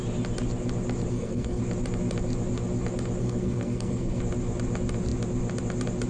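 Steady electrical hum with a faint high whine, under irregular faint ticks.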